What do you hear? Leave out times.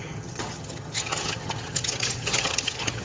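Glossy newspaper flyers crinkling and rustling as a baby grabs, crumples and mouths them, in irregular bouts with brief lulls.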